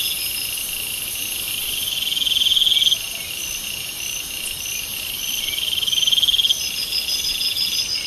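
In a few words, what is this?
insects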